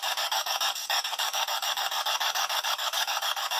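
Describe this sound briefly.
P-SB7 Spirit Box sweeping rapidly through radio stations: a steady, choppy hiss of static with brief voice-like fragments breaking through now and then.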